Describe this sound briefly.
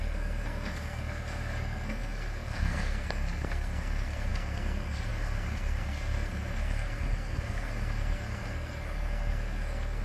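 Volvo compact crawler excavator's diesel engine running steadily at a low hum while the machine works its arm and bucket and slews.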